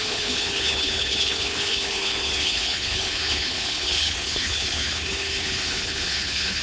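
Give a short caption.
Red-hot steel sickle blade being quenched in a water trough: a steady hiss of boiling and steam, with thin whistling tones that waver slowly up and down as the blade hardens.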